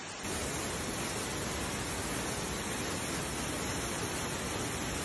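Floodwater rushing down a street, heard as a loud, steady rushing noise. It jumps louder about half a second in and cuts off abruptly just before the end.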